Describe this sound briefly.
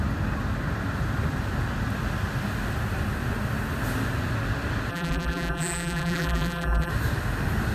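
Rubber-tyred CAF NS-07 metro train running through a tunnel, heard from the driver's cab.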